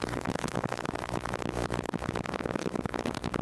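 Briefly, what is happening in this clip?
Crackling static hiss from an analog FPV video receiver, with a buzzing tone coming and going in stretches as the signal weakens and breaks up.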